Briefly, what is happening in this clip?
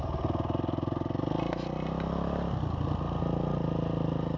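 Honda CRF250X's single-cylinder four-stroke engine being ridden, its pitch rising and falling over and over as the throttle is opened and closed through the gears.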